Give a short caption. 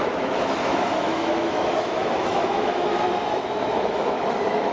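MARTA CQ311/CQ312 rapid-transit train running along the platform.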